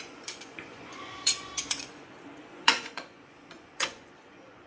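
A few scattered clicks and clinks of a steel spoon and glass bowls being handled. The sharpest two come about three and four seconds in.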